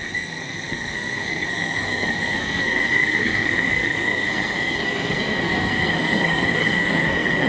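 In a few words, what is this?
train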